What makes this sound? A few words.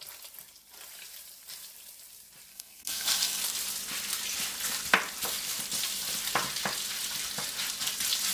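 frying sausage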